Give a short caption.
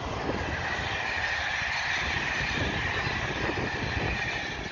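Electric locomotive hauling Corail passenger coaches passing at speed: a rolling rumble of wheels on rail with a steady high hiss.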